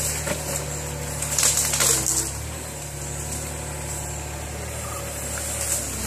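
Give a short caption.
Hitachi mini excavator's diesel engine running steadily while the hydraulics work the boom and bucket.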